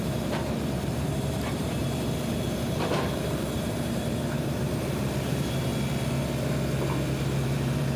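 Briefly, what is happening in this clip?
SANY mini excavator's diesel engine running steadily under load as it digs and slews.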